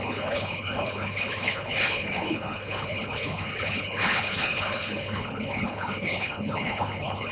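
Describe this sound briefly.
Water poured in a steady stream into a plastic bucket sitting on aquarium sand, splashing inside the bucket and spilling over its rim into the glass tank.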